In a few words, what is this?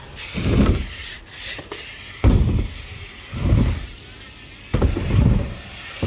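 BMX bike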